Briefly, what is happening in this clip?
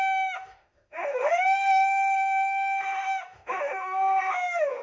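A dog howling.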